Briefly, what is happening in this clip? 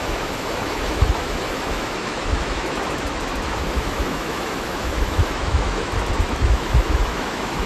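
Steady rush of flowing water.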